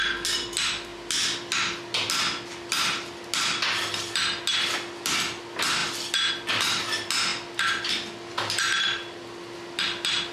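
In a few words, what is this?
anvil hammering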